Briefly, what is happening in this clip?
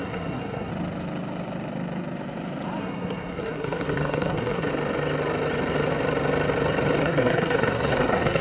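3W 170cc two-stroke twin petrol engine of a large RC Sukhoi Su-29 aerobatic plane running at idle as the plane rolls out and taxis toward the listener.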